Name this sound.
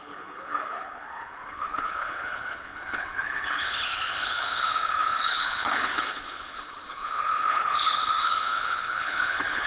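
go-kart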